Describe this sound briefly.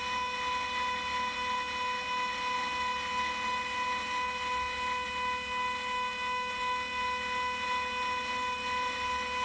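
Ringmaker CNC jewelry milling machine's high-speed vertical spindle whining steadily as a fine end mill cuts the sides of a ring blank.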